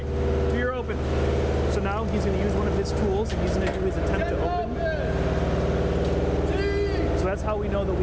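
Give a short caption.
Munitions lift truck's engine running steadily, a loud constant hum, with voices talking over it at times.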